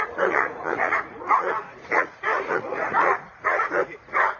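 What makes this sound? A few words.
dog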